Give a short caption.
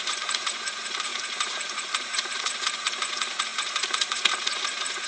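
Home exercise bike running steadily as it is pedalled, a faint mechanical whir with light, rapid ticking.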